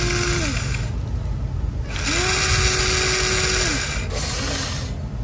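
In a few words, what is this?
toy excavator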